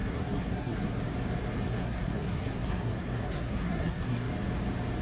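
Steady low hum and air rush of commercial kitchen ventilation, with a few faint light clicks about two-thirds of the way in and near the end.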